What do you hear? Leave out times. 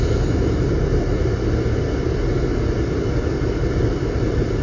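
Wind buffeting the microphone in a steady low rumble, over a faint patter of engine coolant spraying into a drain pan from the radiator petcock.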